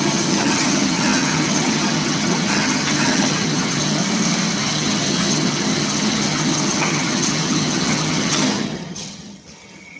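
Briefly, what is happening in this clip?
XH-450 dumpling-wrapper machine running steadily, its motor driving the dough-sheeting rollers and conveyor belts with a faint steady whine.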